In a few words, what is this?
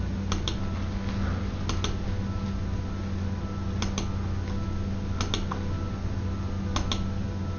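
computer mouse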